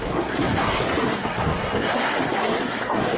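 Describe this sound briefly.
Wind buffeting the microphone over small waves lapping in shallow water, a steady rushing with irregular gusts.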